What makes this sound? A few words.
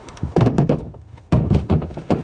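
firewood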